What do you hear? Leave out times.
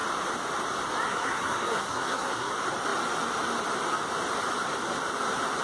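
Torrential rain and rushing floodwater.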